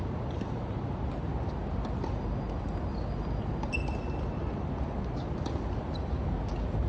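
Tennis balls struck by rackets and bouncing on a hard court, a few sharp pops spread a second or so apart, over a steady low background rumble.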